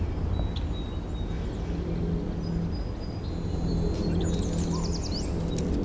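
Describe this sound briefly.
Forest ambience.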